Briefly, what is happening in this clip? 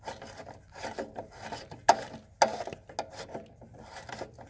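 Irregular scraping, rubbing and clicking of hands working over the metal starter shroud and rope starter of a reel mower's small engine, which is not running.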